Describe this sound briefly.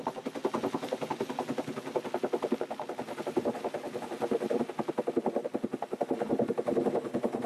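Helicopter rotor running overhead, its blades beating in a rapid, steady pulse.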